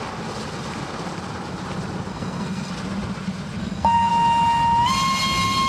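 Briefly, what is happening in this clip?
Steam locomotive 01 202, a German class 01 Pacific, drawing near and running by with its train.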